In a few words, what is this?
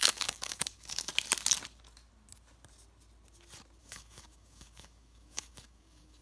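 card pack wrapper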